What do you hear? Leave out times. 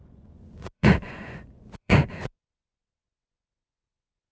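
A man's pained cries and gasps in short bursts that start and stop abruptly.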